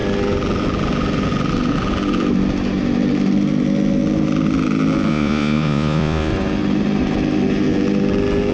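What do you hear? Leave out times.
Yamaha F1ZR's two-stroke single-cylinder engine heard while riding, its pitch climbing in sweeps as it is shifted up through its road-race gear ratios.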